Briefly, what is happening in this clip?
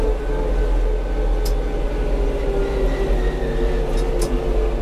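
Tümosan 6065 tractor's diesel engine running steadily at road speed, heard from inside the closed cab.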